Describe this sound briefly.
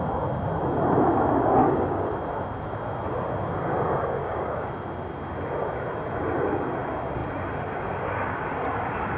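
F/A-18 Hornet jet on landing approach with gear down.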